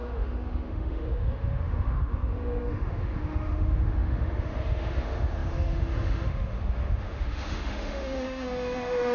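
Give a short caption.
Touring-car racing engines running at high revs.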